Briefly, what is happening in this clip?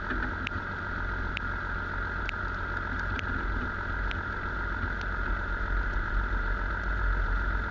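Underwater recording of a boat engine.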